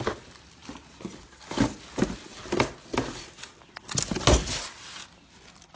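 Footsteps and handling noise: a run of soft, irregular knocks roughly two a second, with a louder cluster near the end, and a little crinkling of plastic packing.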